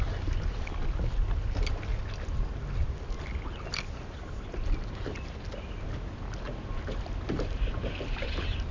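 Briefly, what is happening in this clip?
Outdoor open-water ambience from a fishing boat: low rumbling wind on the microphone and water lapping at the hull, with a few sharp clicks from the rod and reel being handled.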